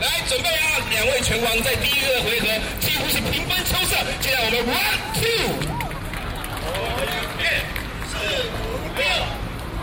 Taipei, Taiwan - Anti-nuclear activities
台北市 (Taipei City), 中華民國